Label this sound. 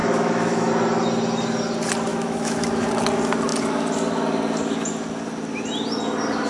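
outdoor ambience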